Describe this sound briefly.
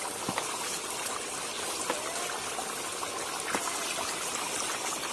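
Large pot of potato and chicken curry bubbling at a simmer over a wood fire: a steady hiss dotted with small pops and crackles.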